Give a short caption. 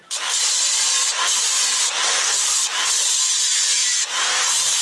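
Large angle grinder with an abrasive cut-off wheel cutting through a steel frame rail.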